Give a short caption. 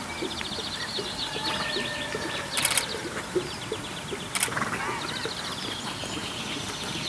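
A dressage horse's hoofbeats on a sand arena, with scattered sharp clicks, while something chirps high and fast at times in the background.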